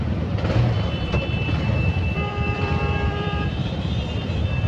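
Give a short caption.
Road traffic in a jam.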